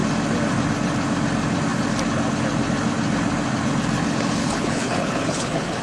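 Engine of a tracked over-snow vehicle idling with a steady low rumble.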